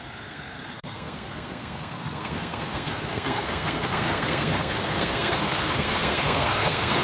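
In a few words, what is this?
waterfall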